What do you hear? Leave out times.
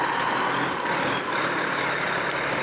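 Fire apparatus diesel engines running steadily close by, a constant drone with a steady mid-pitched hum over it.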